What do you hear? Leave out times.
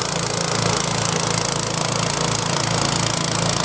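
PowerSmart DB7128PA two-stage snowblower's 252cc four-stroke engine running steadily under load while clearing heavy, wet snow, with the rush of the auger and impeller throwing snow.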